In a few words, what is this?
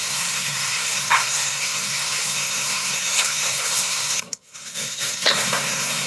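power tool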